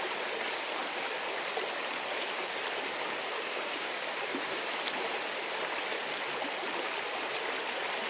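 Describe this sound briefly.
Swift river current rushing over rocks and through shallow riffles: a steady, even hiss of moving water.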